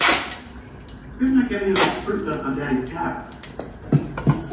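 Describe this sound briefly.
Handling of glassware and small decorations on a kitchen counter.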